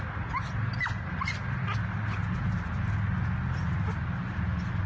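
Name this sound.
dog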